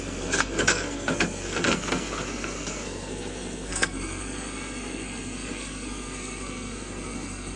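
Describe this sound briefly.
JCB 3DX backhoe loader's diesel engine running steadily while the rear backhoe arm digs in rocky soil.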